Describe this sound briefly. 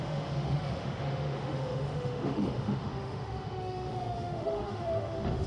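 Tobu 9050 series electric train running, heard from inside the passenger car: the Toyo GTO VVVF inverter's whine falls slowly in pitch over wheel and track rumble as the train slows.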